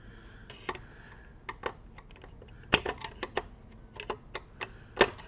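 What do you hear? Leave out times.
A screwdriver working the screws of an all-in-one computer's aluminium stand makes a run of small, sharp, irregular metallic clicks and ticks as the screws are undone.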